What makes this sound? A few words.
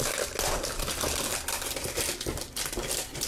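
plastic wrapping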